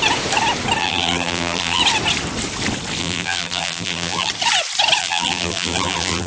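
Wildlife calling: clusters of short, repeated chirps over a steady low background noise.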